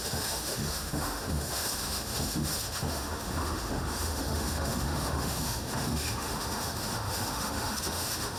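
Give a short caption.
Tteokgalbi (minced short-rib patties) sizzling steadily on a hot grill, with a couple of sharp knocks.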